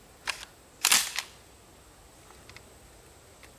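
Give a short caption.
Metal clicks and clacks of an RIA Carina shotgun's action being worked by hand to clear an old shell that failed to fire.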